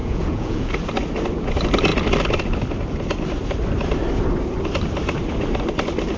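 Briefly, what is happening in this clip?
Mountain bike rolling down a rough, rocky trail: steady wind noise on the microphone and tyre noise, with frequent sharp clattering knocks from the frame-mounted pump still rattling in its mount.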